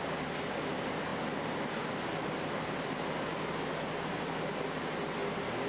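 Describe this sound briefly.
Cummins ISL9 inline-six diesel engine of a 2012 Gillig Low Floor bus running steadily under way, heard from inside the passenger cabin together with road noise.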